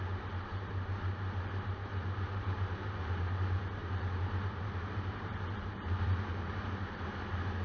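Car driving at a steady speed on an open road: a steady low engine drone under an even hiss of tyre and road noise.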